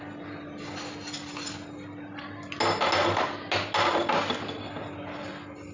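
Small aluminium pan being set down on the gas stove's metal burner grate: a light scrape about half a second in, then several quick metal knocks and clatters around two and a half to three and a half seconds in, over a faint steady hum.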